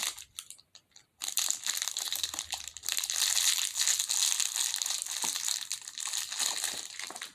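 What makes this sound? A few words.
packaging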